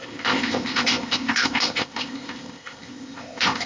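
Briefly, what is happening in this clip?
Clicks and light knocks of hand tools and hardware against a wooden bed frame as its rails are fixed to the headboard and footboard. They come in irregular clusters, with short pauses between.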